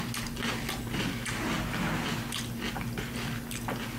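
Crunchy honey oat cereal being chewed and bitten: irregular short crunches and clicks, faint against a steady low hum.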